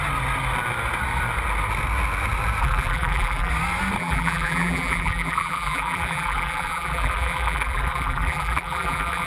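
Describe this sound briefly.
Rallycross buggy's Škoda 1.8 turbo four-cylinder engine, heard onboard.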